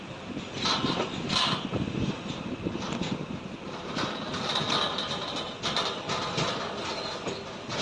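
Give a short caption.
Passenger train coaches running over a rail bridge, heard from an open coach doorway: a steady rumble of wheels on the rails with irregular sharp clicks and clanks.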